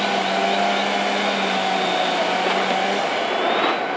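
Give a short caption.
Fire engines and their pumps running steadily, a loud mechanical drone with several steady engine tones.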